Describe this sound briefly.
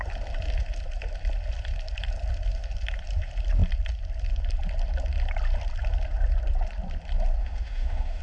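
Water noise picked up by a camera held underwater while snorkelling.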